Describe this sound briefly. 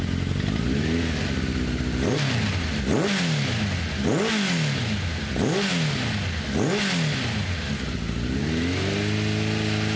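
Honda X-4's 1284 cc inline-four, fitted with 41 mm FCR carburetors and an Earl's Gear Wyvern exhaust, being revved at a standstill.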